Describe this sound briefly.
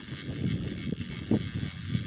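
Fishing reel being cranked to bring in a hooked fish, its gears giving a fast, irregular ticking rattle while the bent rod is under load.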